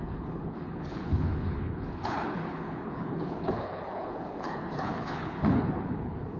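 Ice hockey play in a rink: several sharp knocks and thuds of sticks, puck and boards, the loudest about five and a half seconds in, over a steady noisy rink background.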